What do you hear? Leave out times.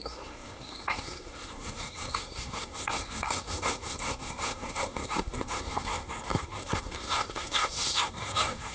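Stone roller ground back and forth over a flat stone grinding slab (sil-batta), stone rasping on stone as red chili or spice paste is crushed.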